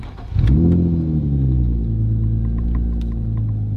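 Nissan 350Z's 3.5-litre V6 starting up, heard from inside the cabin through its Tomei titanium cat-back exhaust: a short loud thump at the very start, then the engine catches about half a second in, flares up and settles down to a steady idle within a couple of seconds.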